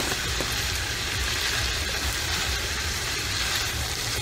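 Diced bacon, hot dogs and onions sizzling faintly in a frying pan, a steady soft hiss, with a few light taps just after the start.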